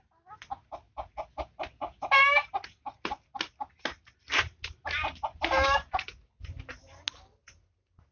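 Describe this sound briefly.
Chickens clucking in a quick run of short notes.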